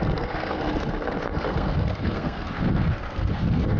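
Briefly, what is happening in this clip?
Wind buffeting the microphone of a camera on a mountain bike's handlebars as it rides a gravel and dirt trail, with tyre noise on the loose surface and scattered sharp knocks and rattles from the bike over rough ground.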